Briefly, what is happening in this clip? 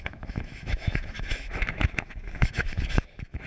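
Close handling noise on a dog-collar GoPro mount: hair brushing across the camera and hands rubbing and knocking on it as the mount is adjusted, heard as rustling with irregular clicks and thumps.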